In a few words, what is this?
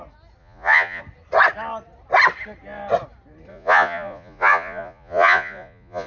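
dog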